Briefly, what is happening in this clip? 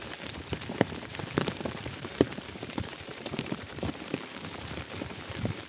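Rain pattering steadily on tent canvas and plastic sheeting, with many small drop clicks.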